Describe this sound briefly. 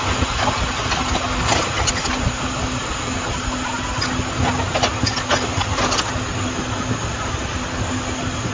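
Hot air rework station blowing a steady hiss of air over a phone's glass back cover to soften its adhesive, with a low fan hum underneath.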